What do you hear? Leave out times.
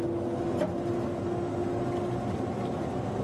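Electric train running and accelerating: a steady rumble of wheels on rail with a motor whine that rises slowly in pitch as the train speeds up, and a few sharp clicks.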